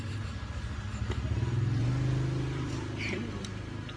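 A motor vehicle's engine running past, a low hum that swells to its loudest about halfway through and then fades.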